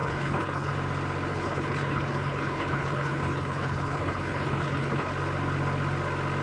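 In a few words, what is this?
model tractor motor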